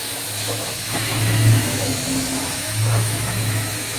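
Electric motor and plastic gearing of a LEGO Technic walking vehicle whirring, with a low hum that swells and fades twice under changing load, and a few faint clicks.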